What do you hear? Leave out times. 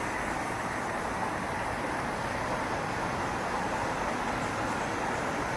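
Steady rush of a mountain creek and waterfall tumbling over rocks.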